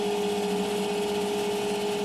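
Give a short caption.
CNC wood copy lathe running, its cutters turning a wooden spindle: a steady motor hum with two held tones under the rushing noise of wood being cut. The noise eases briefly a few times.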